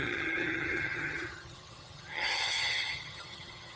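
A man's faint, slow breath in through the nose, then about two seconds in a shorter breath out, paced as in a slow breathing exercise.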